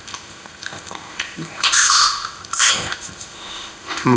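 Snow crab leg shells cracking as they are snapped and pulled apart by hand, with a loud crackling break about two seconds in and a sharp crack just before three seconds, among close-up chewing sounds.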